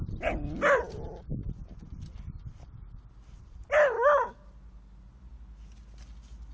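Whippets play-fighting, giving two short, high, wavering yelping whines: one about half a second in and a louder one about four seconds in.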